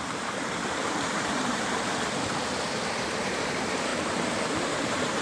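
Small waterfall cascading over rocks and splashing into a shallow pool: a steady rush of falling water.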